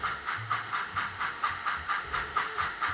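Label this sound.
model locomotive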